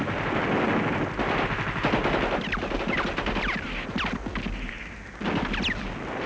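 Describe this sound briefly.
Battle sound of dense, rapid gunfire and machine-gun fire.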